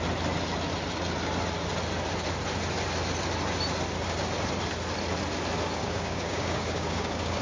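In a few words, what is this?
combine harvester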